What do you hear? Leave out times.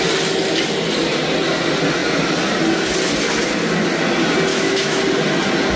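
Upright vacuum cleaner running steadily over a heavily soiled carpet, its motor humming while scattered sharp crunches and crackles come from grit and debris being sucked up into the dirt canister.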